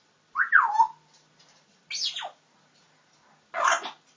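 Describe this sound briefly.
African grey parrot babbling to itself in short, separate calls.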